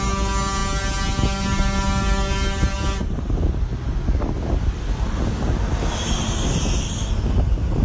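A long, steady vehicle horn blast that cuts off abruptly about two and a half seconds in, followed by a low outdoor rumble of traffic and wind.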